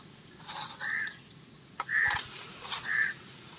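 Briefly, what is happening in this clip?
A bird calling outdoors.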